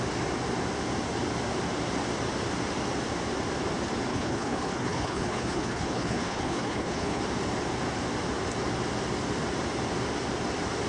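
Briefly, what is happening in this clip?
Steady drone of a large cruise ship's machinery during berthing: a low, even hum under a constant rushing noise, with no change in level.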